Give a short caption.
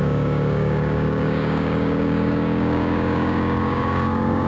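Motorcycle engine running under way, heard from the rider's seat.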